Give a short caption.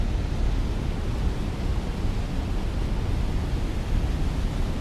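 Steady rush of turbulent water churning and foaming below a dam spillway.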